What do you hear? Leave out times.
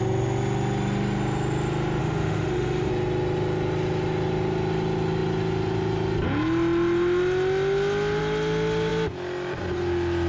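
Chevrolet SS's 6.2-litre V8 running hard on a chassis dyno, with a whine from the spinning rollers and tyres that climbs steadily in pitch as speed builds. The engine note dips briefly several times and picks up again.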